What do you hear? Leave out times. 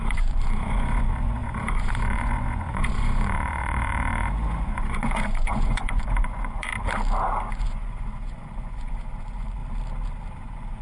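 Polaris RZR side-by-side engine running on a fast downhill run, with repeated knocks and rattles from the rough track.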